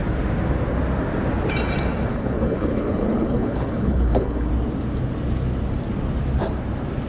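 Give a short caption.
City street ambience with a steady low traffic rumble.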